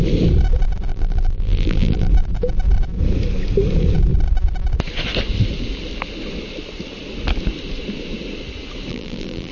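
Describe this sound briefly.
Muffled underwater ambience picked up by a submerged camera: a steady low rumble and hiss with faint crackling.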